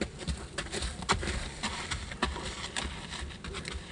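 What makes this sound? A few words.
horse hooves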